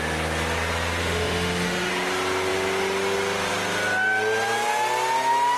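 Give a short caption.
Supercharged Pontiac Solstice making a dyno pull.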